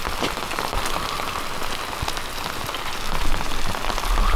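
Rain pattering in an irregular scatter of ticks, with the crackle and rustle of leaf litter under a dog rolling on its back.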